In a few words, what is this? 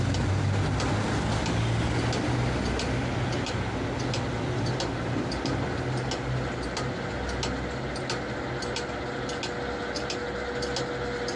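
level crossing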